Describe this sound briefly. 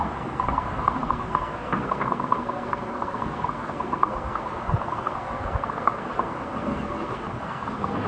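Zinc dissolving in concentrated nitric acid in a beaker: a steady fizzing crackle of many tiny bubble pops as the reaction gives off nitrogen dioxide gas.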